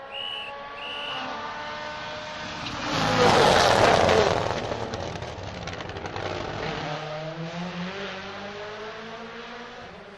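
A Rally1 hybrid rally car's turbocharged 1.6-litre four-cylinder engine at full throttle. It is loudest as the car passes close by about three to four seconds in, with a rush of tyre and road noise, then its pitch climbs again as it accelerates away. Two short high beeps sound near the start.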